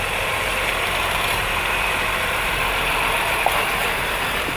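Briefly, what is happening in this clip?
Jeep Grand Cherokee driving slowly over rock.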